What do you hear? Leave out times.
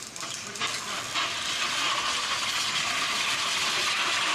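Weighted steel push sled dragged across concrete, its runners scraping continuously.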